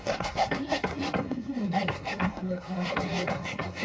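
Coping saw cutting thin plywood by hand in quick, even back-and-forth strokes, about three to four a second.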